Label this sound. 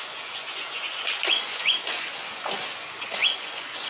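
digging tool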